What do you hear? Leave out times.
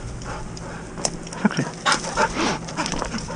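Dry brush crackling and footsteps on stony ground, with a working springer spaniel panting close by.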